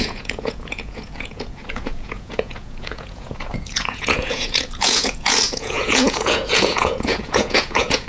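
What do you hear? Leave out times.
Close-miked chewing of a mouthful of soy-marinated raw tiger prawn: irregular smacks, clicks and crunches of a closed mouth.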